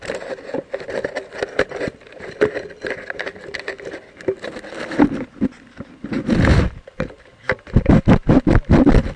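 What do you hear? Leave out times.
Close handling noise on the camera's own microphone as it is packed into a model rocket's body tube: rubbing, scraping and clicks against the camera.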